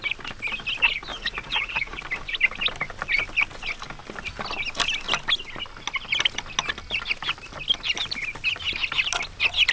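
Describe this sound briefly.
A flock of young chickens peeping and clucking.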